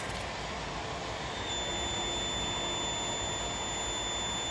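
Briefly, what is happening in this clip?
Ferrite transformer of a push-pull Tesla resonator driver squealing.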